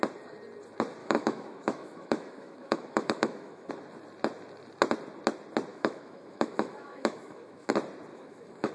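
Aerial fireworks shells bursting in a rapid, irregular series of sharp bangs, several a second at times, over a steady background hiss.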